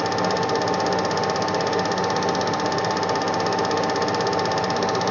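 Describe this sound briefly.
Super 8 film projector running: a fast, even mechanical clatter of the film transport with a steady whine underneath.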